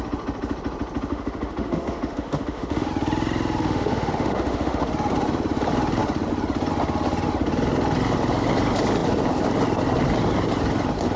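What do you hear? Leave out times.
Hero XPulse 200's single-cylinder engine running as the motorcycle rides over rough, stony ground.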